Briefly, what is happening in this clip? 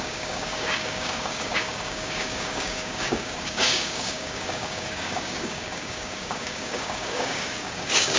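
Ketchup-coated macaroni sizzling in a frying pan.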